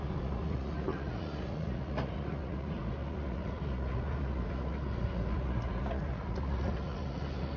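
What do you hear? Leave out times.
JCB backhoe loader's diesel engine running steadily as the machine works, with a few short sharp knocks.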